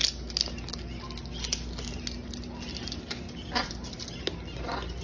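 Blue-and-gold macaws cracking peanut and sunflower seed shells with their beaks: irregular sharp clicks and crunches, with two short louder noises about three and a half and four and a half seconds in.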